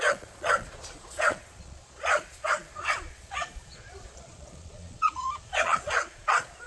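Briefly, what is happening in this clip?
Puppies yipping and barking in short, sharp calls at an irregular pace.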